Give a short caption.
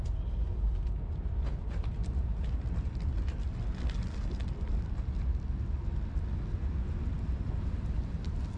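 Steady low rumble of wind buffeting the microphone and tyres rolling on pavement while riding a Lime electric scooter, with a few light clicks from bumps in the path.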